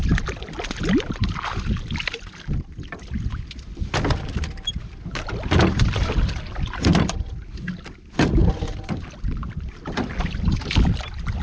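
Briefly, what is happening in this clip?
Water splashing and sloshing around a small boat, with irregular knocks and wind rumbling on the microphone.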